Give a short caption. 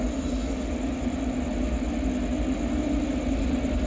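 Train at a station running with a steady low rumble and hum, growing gradually louder as it approaches.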